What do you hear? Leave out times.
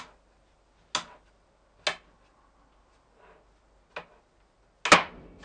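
Hard wood-on-wood knocks from the hinged wooden board of a shaving horse being lifted and let fall back onto the bench.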